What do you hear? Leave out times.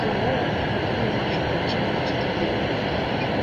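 Steady wind noise on the microphone, with faint distant voices under it.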